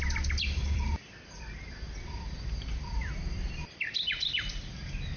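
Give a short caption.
Small birds chirping, with many short quick calls and a rapid trill of repeated notes.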